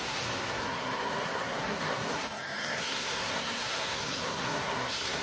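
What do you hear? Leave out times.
Plasser & Theurer 08-32 C track tamping machine at work.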